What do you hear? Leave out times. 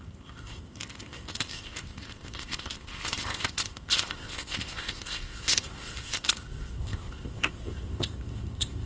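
Close-up, quiet eating sounds: chewing and crunching a foil-wrapped candy bar, with small wet clicks throughout.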